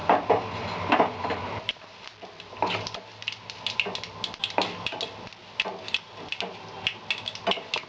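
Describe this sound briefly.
Irregular sharp pops and clicks of cumin seeds, mustard seeds, curry leaves and dry red chillies spluttering in hot oil in a nonstick frying pan, with a spatula stirring and knocking against the pan.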